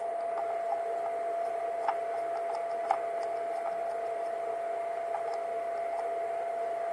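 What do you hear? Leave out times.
Scattered clicks of a computer mouse, single and in quick pairs or threes.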